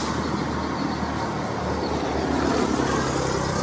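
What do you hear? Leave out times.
Heavy diesel trucks passing close by on a highway.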